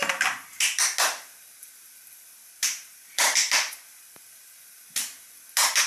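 Several short breathy bursts of hushed laughter from a woman and a toddler, with quiet gaps between them and one faint click about four seconds in.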